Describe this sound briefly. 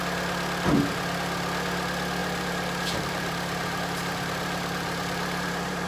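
Car engine idling steadily after a jump start, charging a weak battery that is about two years old.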